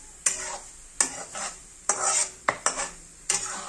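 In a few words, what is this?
stirring in wok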